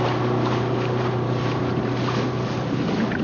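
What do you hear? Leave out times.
Small dinghy outboard motor running over choppy water, with wind buffeting the microphone and waves slapping the hull.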